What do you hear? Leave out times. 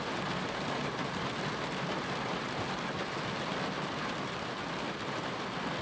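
Steady rain falling, an even continuous hiss with no separate drops or thunder standing out.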